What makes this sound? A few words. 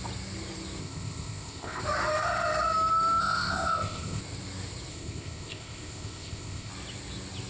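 rooster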